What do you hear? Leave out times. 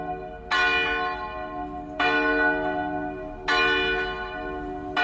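Church tower bell ringing for mass.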